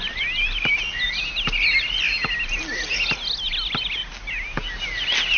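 Small birds singing and twittering busily, with many quick chirps and warbles. A short click repeats at even intervals, a little faster than once a second.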